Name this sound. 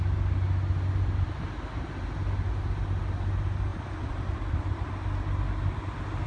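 traffic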